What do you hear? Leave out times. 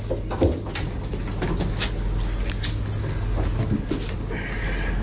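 Steady low machinery hum of a fishing boat, with scattered knocks and clunks on deck.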